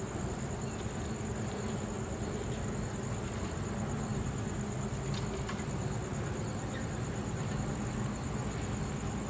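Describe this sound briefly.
Night insects trilling in one steady, high-pitched tone throughout, over a low steady rumble.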